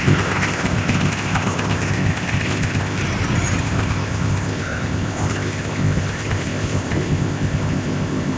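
Diesel locomotive engine running with a steady low rumble as the locomotive moves slowly along the track.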